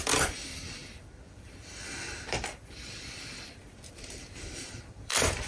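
A stuffed plush toy being torn apart by hand: three short, sharp rips of its fabric and seams, the loudest near the end, with breathing in between.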